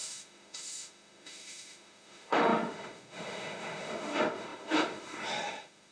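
Steel boring bar slid back and forth by hand through self-aligning bearings, a scraping metal rub with a few swells. A sharp knock about two and a half seconds in is the loudest sound.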